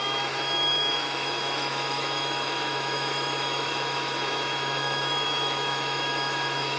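A battery-powered Casdon toy Dyson DC14 vacuum cleaner running in suction mode, with the dusting tool on its hose picking up bits of hole-punch paper. Its small motor gives a steady, high, even whine over a low hum.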